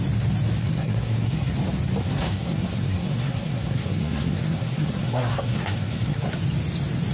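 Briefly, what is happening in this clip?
Insects trilling steadily in a high, unbroken buzz over a low steady rumble. Occasional rustles and light knocks of someone moving through grass and brush and handling netting.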